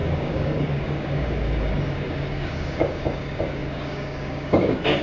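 London Underground D stock train running at low speed, heard from inside the carriage: a steady low hum and rumble. There are a few light knocks about two and a half seconds in and louder knocks near the end, then the sound cuts off abruptly.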